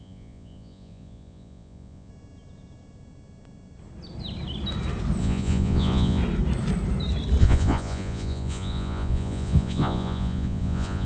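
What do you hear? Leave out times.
Birds chirping in short, high calls in woodland.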